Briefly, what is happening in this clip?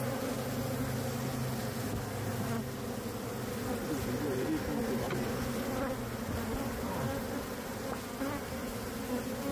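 A large colony of honey bees buzzing in a steady, dense hum, the colony exposed in its wall cavity during a cut-out.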